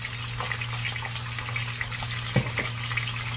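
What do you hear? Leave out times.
Galunggong (round scad) frying in hot oil in a frying pan: steady sizzling with many small crackles and pops, starting as the fish go in, over a steady low hum.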